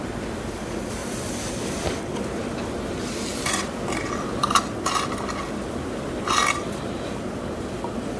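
Hands working plantain pieces in batter in a glass baking dish: a few short clinks and knocks against the glass in the middle, over a steady background hiss.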